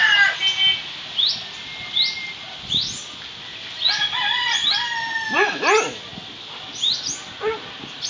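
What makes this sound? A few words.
rooster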